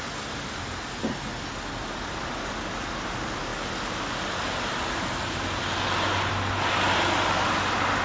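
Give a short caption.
Road traffic on the street.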